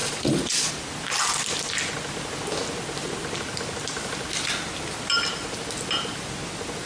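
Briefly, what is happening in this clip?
Wet homemade slime squeezed and kneaded in the hands, making irregular squishing and popping clicks.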